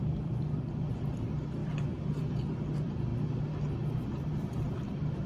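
Steady low hum of background noise, with a few faint soft clicks.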